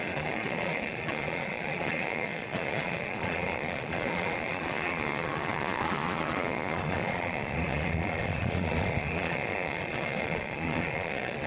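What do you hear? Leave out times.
Inline skate wheels rolling steadily over rough asphalt, a continuous rolling noise.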